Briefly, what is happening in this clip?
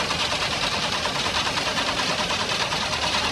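Small electric motors running a miniature conveyor belt and vibrating sieve, with a steady dense rattle of pebbles and sand shaking over the mesh. The mix of the noise shifts several times.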